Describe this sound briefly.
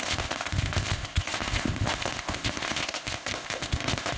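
Sunwing Super Gatlin Blaster rapid-fire firework cake shooting shot after shot, a dense, nearly unbroken stream of launch pops and crackling bursts.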